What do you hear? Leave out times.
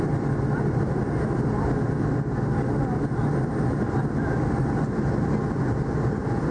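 Steady cabin noise inside a Boeing 757-200 at a window seat over the wing in flight: a loud, even rush of jet engine and airflow noise.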